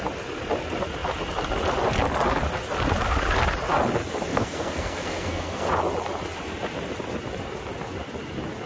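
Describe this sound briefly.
Wind buffeting the microphone on a moving motor scooter, a steady noisy rush with a heavy low rumble, over the scooter's running and road noise.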